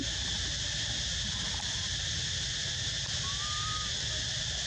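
Steady high droning chorus of insects, unbroken throughout, over a low rumble. It is broken by a short low sound just after the start, a faint brief whistle near four seconds in, and a click near the end.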